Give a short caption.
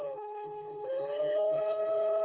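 Conch shell (shankh) blowing in long sustained notes, the traditional call at a Lakshmi puja.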